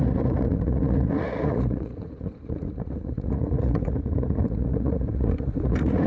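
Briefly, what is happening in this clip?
Wind buffeting the camera's microphone during parachute canopy flight: a loud, low rushing that swells and eases, with brief lulls a few times.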